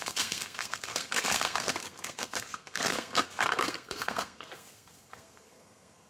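Paper bag of caster sugar being torn open and crinkled in the hands, a dense papery crackle for about four and a half seconds that is loudest near the end, then stops.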